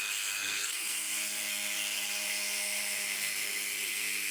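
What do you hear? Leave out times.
Cordless angle grinder with a thin cut-off disc running against a steel blade, cutting out and shaping a knife blank.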